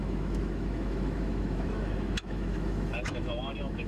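Armored vehicle's engine idling with a steady low rumble, heard from inside the cabin. A single sharp knock sounds a little past halfway, and brief voices come near the end.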